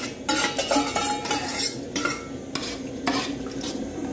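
A spoon stirring and scraping in a metal cooking pot of stew, clinking against the sides in irregular strokes, after a sharp knock at the very start.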